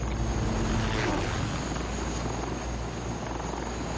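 Eurocopter Tiger attack helicopter flying low, its rotor and turbine engines running steadily and loud.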